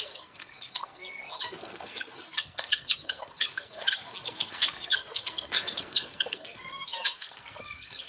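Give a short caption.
Pigeons' wings flapping as they fly down and land among a mixed flock of fantail pigeons and chickens, many short sharp flaps through the whole stretch, with hens clucking and short high calls in between.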